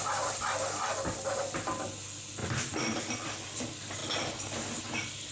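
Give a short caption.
Wooden spoon stirring and scraping honey and mustard in a nonstick frying pan over the heat.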